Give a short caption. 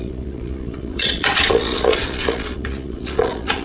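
Soft kitchen handling sounds as a dough piece is coated and set into a metal tube pan: a few faint clicks.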